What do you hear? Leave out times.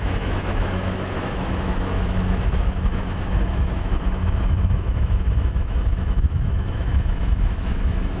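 Kubota DC-70 rice combine harvester running steadily under load, its diesel engine and threshing works droning as it cuts and threshes rice.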